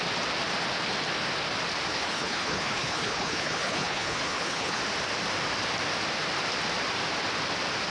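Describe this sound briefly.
Heavy rain pouring steadily: a dense, even hiss.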